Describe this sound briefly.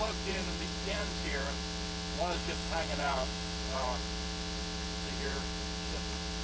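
Steady 60 Hz mains hum with its overtones, induced into the recording by the camera's AC adapter: a ground-loop fault. Faint wavering tones come and go over it.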